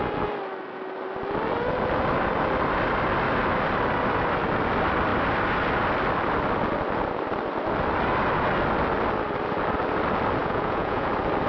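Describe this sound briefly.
Small electric motor and propeller of a NanoSkyHunter RC plane in flight, heard from its onboard camera through heavy wind rush.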